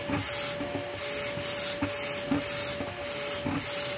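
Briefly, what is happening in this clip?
Homemade pen plotter filling in a pattern.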